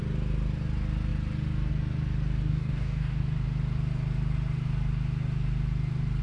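John Deere 5100M's 4.5-litre four-cylinder diesel engine idling steadily, an even low drone.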